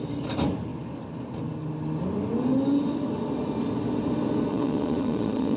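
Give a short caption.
International rear-loader garbage truck with a New Way body: the diesel engine revs up and holds at raised speed while the hydraulic packer cycles. A few sharp metal clanks come from the body.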